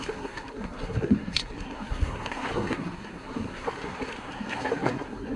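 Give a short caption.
Sea water lapping and splashing against the hull of a fishing boat on choppy water.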